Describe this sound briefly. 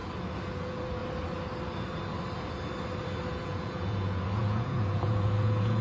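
Steady mechanical drone of automatic car wash machinery.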